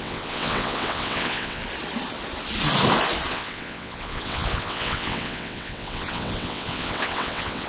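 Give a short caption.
Small lake waves washing and splashing against shoreline rocks. There is a steady wash of water.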